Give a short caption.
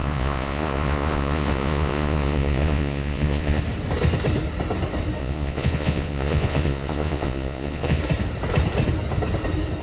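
Amtrak passenger train led by an ACS-64 electric locomotive passing close by.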